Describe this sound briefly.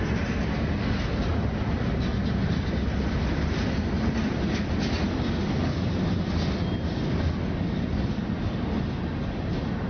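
Train rolling past on the rails.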